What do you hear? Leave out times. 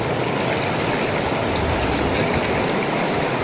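Shallow mountain river flowing fast over stones: a steady, even rush of water.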